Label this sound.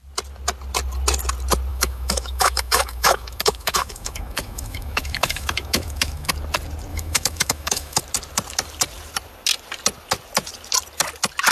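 knife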